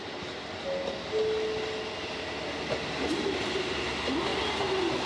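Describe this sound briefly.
JR KiHa 185 series diesel railcar train rolling in close past the listener, its diesel engine running with a low hum under the rumble of the wheels on the track.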